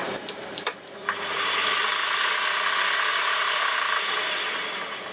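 Vevor 7x14 mini metal lathe spindle and motor running up to speed with a steady whir after a couple of small clicks, then switched off and winding down near the end.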